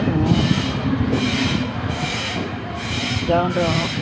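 Steady, rough rumbling noise with a faint regular pulsing, and a voice speaking briefly near the end.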